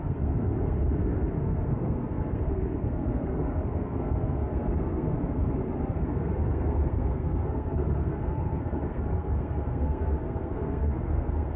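Steady road and engine noise inside the cabin of a moving car on a highway.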